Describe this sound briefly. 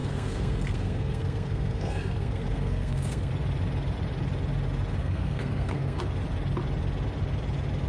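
Steady low hum of an idling semi-truck diesel engine.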